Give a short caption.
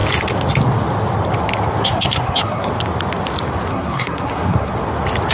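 A Eurasian red squirrel feeding on sunflower seeds at close range.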